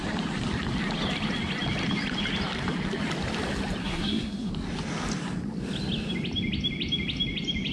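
Birds singing, with a quick run of repeated chirps about two-thirds of the way through, over a faint steady background hum.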